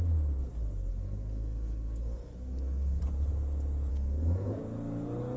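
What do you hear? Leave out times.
Peugeot 306 GTi-6's 2.0-litre 16-valve four-cylinder engine, heard from inside the cabin during a drag launch.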